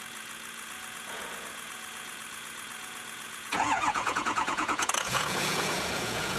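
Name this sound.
diesel engine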